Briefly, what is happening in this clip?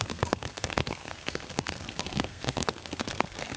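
Irregular clicks and knocks of a herd of sheep and goats walking over a wet, stony trail.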